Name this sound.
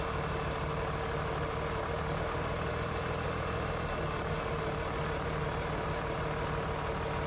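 diesel engine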